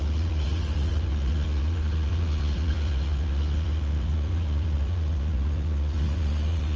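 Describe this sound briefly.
WDG-3A ALCO diesel-electric locomotive's 16-cylinder engine running with a steady, heavy low drone while shunting a coach.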